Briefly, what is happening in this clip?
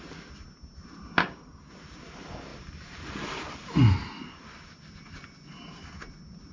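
Hand tools clanking and knocking against the steel underside and front suspension of a pickup truck during wrench work, in scattered sharp knocks with quiet stretches between.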